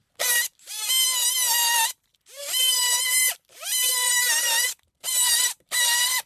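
Cordless oscillating multi-tool plunge-cutting through drywall in about six short bursts. Each burst spins up with a quick rising whine to a steady high-pitched buzz, then cuts off.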